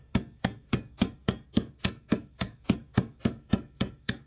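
Small brass-headed hammer tapping a slotted pin into a Franchi 48 AL shotgun's bolt to retain the firing pin: light, evenly spaced metal-on-metal taps, about three and a half a second, each with a short bright ring.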